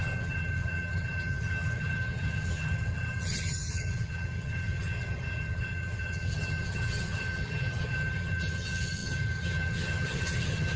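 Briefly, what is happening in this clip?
Double-stack intermodal freight train passing a grade crossing: the last lead diesel locomotive gives way to container well cars, their wheels rumbling and clacking over the rails and growing louder.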